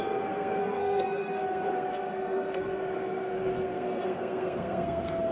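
Inside a moving tram: the electric traction motors whine as two steady tones that slowly fall in pitch as the tram slows, over a dense running rumble, with a few faint clicks.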